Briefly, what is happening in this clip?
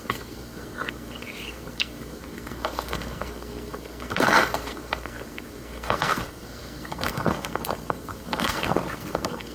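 Cat eating soft food from a stainless steel bowl, with quiet chewing and small clicks.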